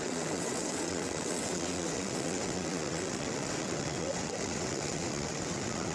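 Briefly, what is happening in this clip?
Trains running through the station: a heritage train led by a Metropolitan-Vickers electric locomotive, with a modern Underground train alongside. There is a steady rolling noise of wheels on rail.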